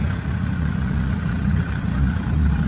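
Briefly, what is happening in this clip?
A motor-vehicle engine running at idle, steady.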